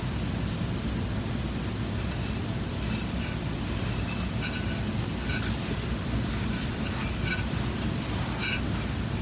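Fine tip of a squeeze bottle of Mayco Designer Liner underglaze scratching lightly across an unglazed bisque mug in short, faint strokes, over a steady low room hum.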